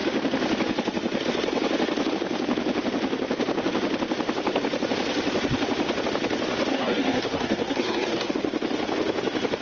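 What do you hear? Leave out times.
CH-47F Chinook tandem-rotor helicopter hovering close overhead: steady rotor and turbine noise from its two Lycoming T55 turboshaft engines, with a thin high whine running through it.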